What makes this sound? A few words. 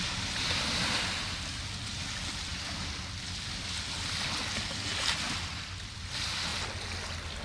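water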